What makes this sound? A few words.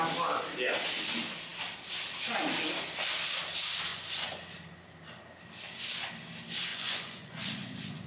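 voices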